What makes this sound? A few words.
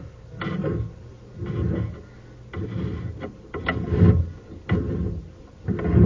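sewer camera cable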